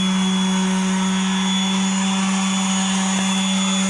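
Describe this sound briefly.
Hand-held electric power sander with a round sanding disc running at a steady speed against the go-kart's metal frame tubing, a constant motor whine.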